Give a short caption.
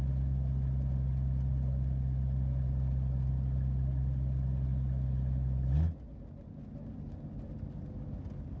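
Inline-six engine of a 1982 Ford F150 droning steadily at an even cruising speed, heard from inside the cab.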